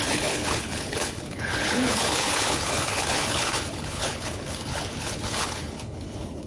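Tissue paper crinkling and rustling as a painted piece is unwrapped and lifted out of its packing. The crackle dies down over the last second or two.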